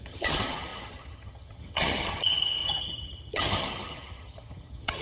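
Badminton racket strings striking a shuttlecock in a rally: four sharp strikes about a second and a half apart, each ringing on in the hall. A short squeal comes about halfway through.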